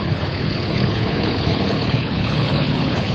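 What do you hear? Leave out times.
Steady low rumble of background noise, even throughout with no distinct calls or impacts.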